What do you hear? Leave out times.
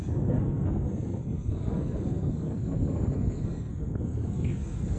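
Quadcopter drone's electric motors and propellers whining.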